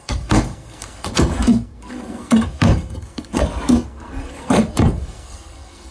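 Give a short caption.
Wooden cabinet doors being knocked and shut.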